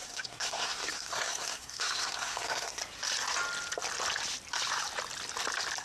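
A hand squeezing and kneading raw chicken pieces in a wet marinade of yogurt, ground spice paste and mustard oil in a bowl: irregular wet squelching and sloshing.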